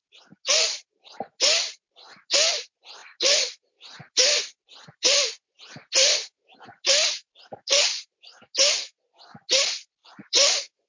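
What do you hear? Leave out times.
Rhythmic forceful yoga breathing.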